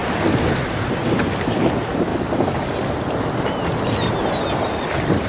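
Steady wind and water noise on the open deck of a motor yacht at sea, with a few faint high chirps around the middle.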